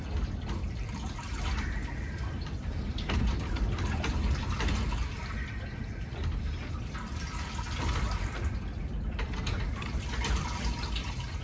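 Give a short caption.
Wort running and dripping from a brew-in-a-bag grain bag into the stainless kettle as it is squeezed by gloved hands, coming in uneven surges with handling noise from the bag.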